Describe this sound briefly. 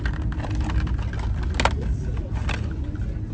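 Plastic blister packs of die-cast toy cars clicking and rattling as they are handled and flipped through on store peg hooks: a handful of sharp clicks.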